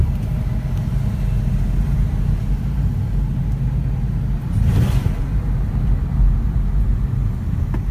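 Steady low rumble of a car's engine and tyres heard from inside the cabin while driving, with a brief hiss about five seconds in.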